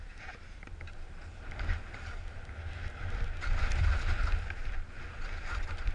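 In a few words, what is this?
snow sliding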